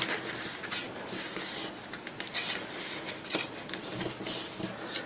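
Bone folder rubbed along the score lines of scored paper to crease the folds: faint, irregular scraping with small taps and paper rustling.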